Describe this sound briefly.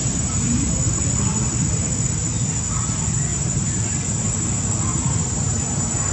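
Steady insect drone over a low, even hum.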